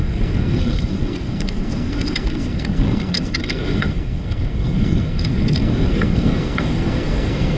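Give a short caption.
Wind buffeting the microphone of a camera held on a stick during a tandem paraglider flight: a loud, steady low rumble throughout.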